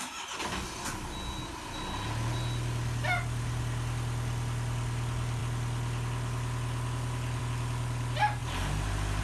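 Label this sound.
boat engine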